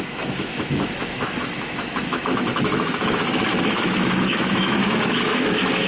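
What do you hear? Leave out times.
Label rewinding machine running, its label web feeding over the rollers onto the rewind shafts.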